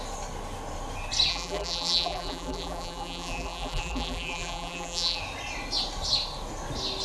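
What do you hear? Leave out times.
Small birds chirping over a steady outdoor background.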